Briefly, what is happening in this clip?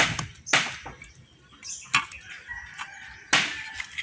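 Chickens clucking: a string of short, sharp calls scattered irregularly.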